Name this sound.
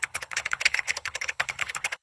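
computer keyboard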